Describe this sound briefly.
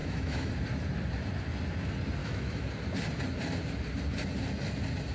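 Container flat wagons of a long electric-hauled freight train rolling past.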